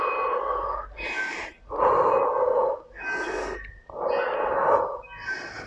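A woman breathing hard in a quick, even rhythm, about one breath a second, out of breath from the exertion of donkey kicks.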